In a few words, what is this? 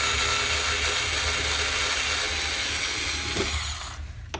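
power drill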